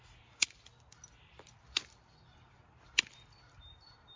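Hand-held billet striking the edge of a creek flint blank: three sharp, loud clicks about a second and a quarter apart, with lighter ticks between. This is percussion flaking, zigzagging along the edge to shape and thin a stone knife blade.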